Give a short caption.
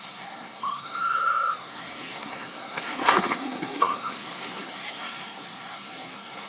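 Infant long-tailed macaque calling.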